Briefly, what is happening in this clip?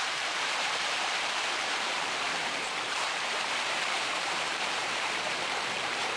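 A shoal of rainbow trout thrashing at the water surface in a feeding frenzy: a dense, continuous hiss of splashing like heavy rain.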